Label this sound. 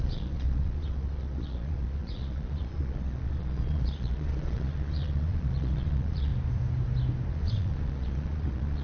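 birds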